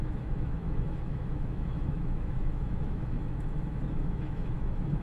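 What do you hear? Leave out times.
Running noise of a KiHa 110 diesel railcar heard from inside the car: its turbocharged Niigata DMF13HZA diesel engine and the wheels on the rails, a steady rumble at speed.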